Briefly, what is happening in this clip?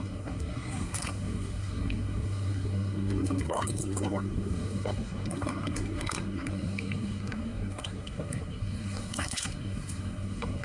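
Gel water beads handled in a shallow tub of water: small wet plops and squishes.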